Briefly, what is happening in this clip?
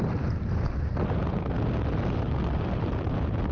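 Wind rushing over the microphone of a camera worn by a motorcycle rider at road speed, with the motorcycle's running engine and road rumble underneath.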